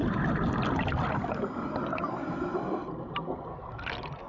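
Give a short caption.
Scuba diver breathing through a regulator underwater.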